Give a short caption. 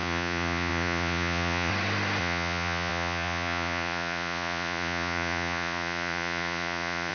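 2008 Suzuki GSX-R600's inline-four engine idling through an aftermarket exhaust, cutting in suddenly and holding a steady, even pitch.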